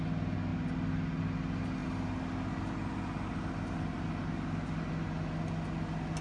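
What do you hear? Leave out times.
Tow truck's engine idling steadily, a low even hum that holds throughout.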